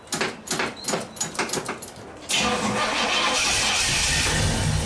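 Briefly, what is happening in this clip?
1964 Pontiac GTO's carbureted 389 V8 cranking over on a cold start with a quick run of uneven pulses.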